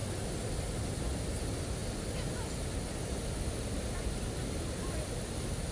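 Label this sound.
weir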